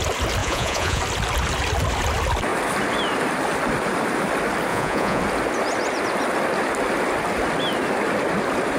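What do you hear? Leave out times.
Steady rush of a shallow stream and river flowing over rocks, with a few faint high chirps.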